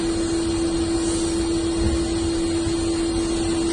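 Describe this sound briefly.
A steady, unchanging hum on a single pitch over a constant hiss, with no blast or impact heard.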